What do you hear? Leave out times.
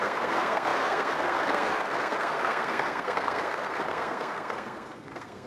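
Large audience applauding, a standing ovation.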